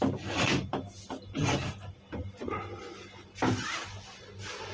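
A few short knocks and clatters of things being moved about, with a rustle of clothing near the end.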